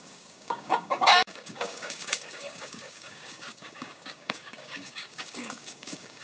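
A few short animal calls about half a second in, the last one the loudest, then faint scuffling and small sounds while a puppy is handled.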